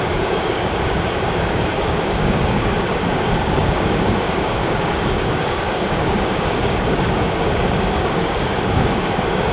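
River water rushing steadily, with a low rumble.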